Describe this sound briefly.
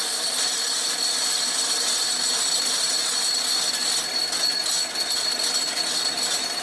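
Atlas metal lathe running under power, a steady belt-and-gear whir with a high whine, as the threading tool takes a light spring pass inside a steel part.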